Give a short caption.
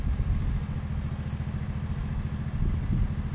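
Wind buffeting the camera's microphone.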